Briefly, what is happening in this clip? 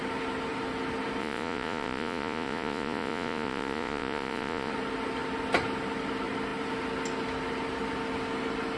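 Metal lathe running with a steady hum and two held tones while a steel worm-shaft workpiece is bored out.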